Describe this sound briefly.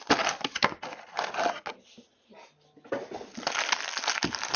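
Plastic and foil trading-card pack wrappers crinkling and tearing as packs of football cards are opened by hand. It comes in repeated short rustles.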